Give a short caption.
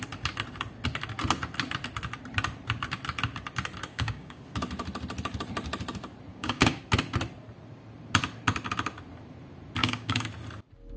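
Royal Kludge RK84 mechanical keyboard in stock form being typed on.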